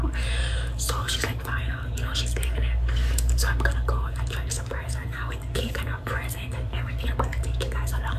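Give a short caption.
A woman whispering close to the microphone, talking continuously, over a steady low hum.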